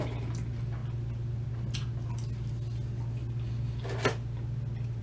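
Steady low hum under soft handling sounds of pizza, a cardboard pizza box and a small plastic sauce cup: a few light clicks and rustles, with a louder short rustle about four seconds in.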